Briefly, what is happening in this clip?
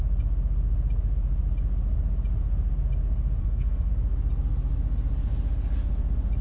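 MAN TGX 470 truck's inline-six diesel idling, heard from inside the cab as a steady low rumble while stopped.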